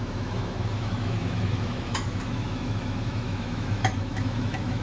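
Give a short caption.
A ladle stirring soup in a clay pot and clinking against it, with a dozen or so sharp clinks spread through the stretch over a steady background hiss.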